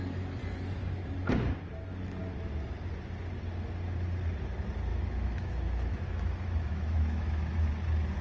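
BMW 116d diesel engine idling steadily, with a car door shut once with a single thud about one and a half seconds in.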